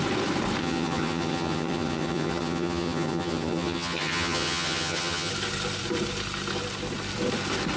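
Onions deep-frying in an electric deep fryer, the oil sizzling and bubbling steadily as it foams up in the basket, with a couple of faint clicks about halfway through.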